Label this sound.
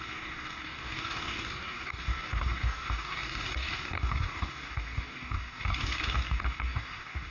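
kart engine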